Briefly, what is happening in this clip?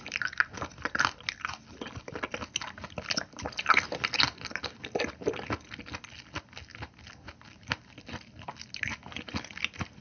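Close-miked eating of a raw triploid oyster: the meat is slurped from its half shell and chewed, giving wet mouth sounds with many small smacks and clicks.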